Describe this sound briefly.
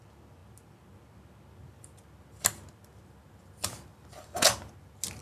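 Hard clear plastic case being pried open and handled.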